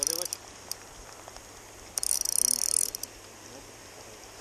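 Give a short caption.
Spinning reel drag buzzing in rapid high-pitched clicks as a hooked fish pulls line off against very thin 0.12 mm line, in three runs.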